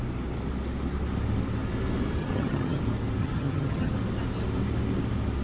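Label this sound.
bus engine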